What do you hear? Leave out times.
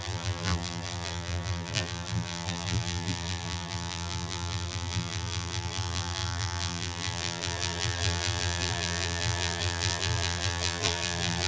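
1965 Ford Mustang's V8 engine idling, with a rapid, even knocking from under the hood that the owner says needs some adjustment.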